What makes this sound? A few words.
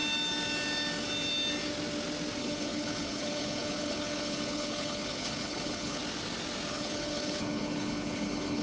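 workshop machine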